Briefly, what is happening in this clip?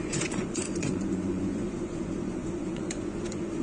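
Steady hum of a desktop motherboard powered on for testing, its CPU cooler fan and power supply running.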